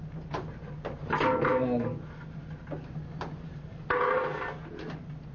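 Small sharp clicks of a wristwatch being handled and its buttons pressed while its timer is set, over a steady low hum. Short muttered voice sounds come about one and a half seconds in and again about four seconds in.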